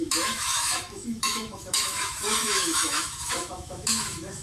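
Metal spoon stirring and scraping in a wok of hot oil, with several sharp clinks against the pan over a steady sizzling hiss.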